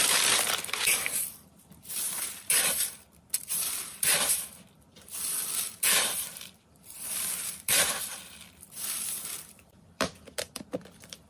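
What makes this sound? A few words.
pouring pellets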